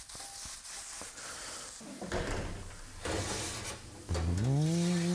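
Mushrooms sizzling in a hot frying pan, with scattered clicks. About four seconds in, a hum rises in pitch, holds for over a second, and cuts off.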